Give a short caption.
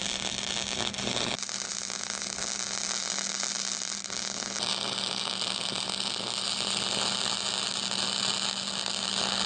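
MIG welding arc crackling on steel pipe fittings.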